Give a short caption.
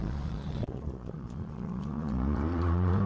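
Ferrari convertible's engine driving close past at a moderate pace.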